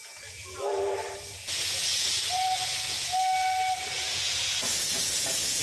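Steam locomotive's chord whistle giving a short blast about a second in, followed by loud steady steam hissing over a low rumble as the engine comes by; the hiss grows stronger near the end. Two brief single high tones sound in the middle.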